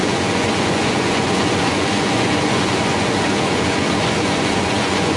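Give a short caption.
Steady machinery noise: a dense, even rumble with a few faint constant tones.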